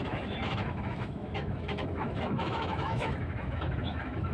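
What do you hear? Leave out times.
Cabin noise of a Primajasa intercity bus under way: engine and road noise with frequent rattles and knocks from the bus interior.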